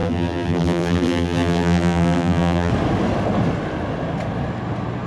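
A jeep drives past close by. Its engine and tyre noise swell about a second in, then fade slowly as it moves off down the street.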